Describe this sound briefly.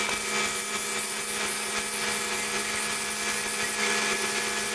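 Steady electric motor hum under the hiss of a compressed-air mini touch-up spray gun spraying paint onto a steel wheel.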